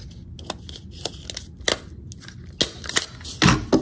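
Desktop stapler being pressed and handled on strips of paper: several sharp clacks, the loudest near the end.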